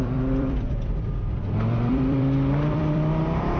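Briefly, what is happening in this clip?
Dodge Viper's V10 engine heard from inside the cabin during an autocross run.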